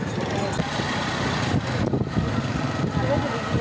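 Busy market street noise: many people talking at once, with vehicle engines running among them.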